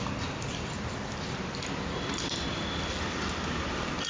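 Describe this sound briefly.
Close-up eating sounds: mouth-close chewing with small wet smacks and clicks, and soft squishing of rice being kneaded by hand on a steel plate.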